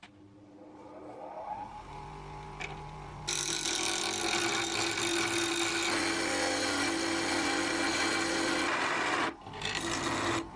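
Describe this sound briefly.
A bench grinder spins up and grinds a small steel part held against its wheel, with a steady motor hum under the grinding noise; the part is lifted off the wheel briefly a few times.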